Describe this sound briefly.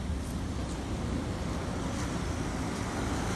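A vehicle drives past close by on a wet road.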